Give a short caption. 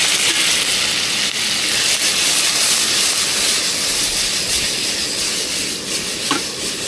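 Stir-fry of beef, carrot and dried tofu sizzling in a wok over a gas burner.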